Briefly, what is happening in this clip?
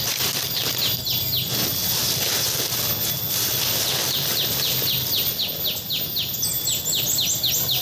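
Rustling and scraping as manure is handled and spread around the base of a plant.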